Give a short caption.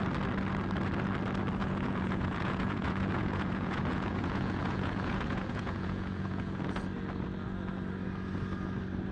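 Motorcycle engine running at a steady cruising speed, a constant low hum, with wind rushing over the microphone as it rides along a highway.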